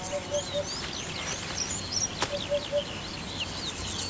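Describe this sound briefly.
Birds calling in a meadow.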